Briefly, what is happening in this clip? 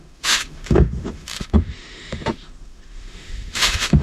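Thin plastic bag rustling and crinkling in irregular bursts as pieces of fish fillet are pushed into it to be coated in flour, with a few soft knocks.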